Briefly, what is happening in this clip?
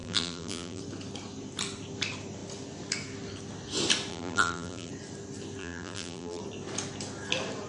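Eating sounds of people eating rice and curry with their hands: irregular short wet smacks and squishes of chewing and of fingers working rice, over a faint steady hum.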